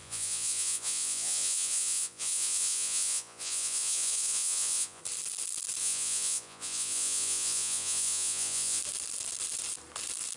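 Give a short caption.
Stick (shielded metal arc) welding.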